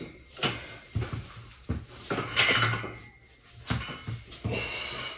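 A weightlifter's sharp, forceful breaths under a loaded barbell during a squat, broken by several short knocks and clinks from the bar and plates in the power rack.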